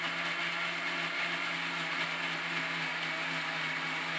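Electric mixer grinder running steadily at speed in its stainless-steel jar, blending a milk shake of banana, chikoo and oats: a loud, even motor hum with the churning of the liquid.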